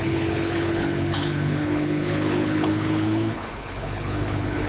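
A motor vehicle engine running steadily, which drops away suddenly about three and a half seconds in and then picks up again near the end.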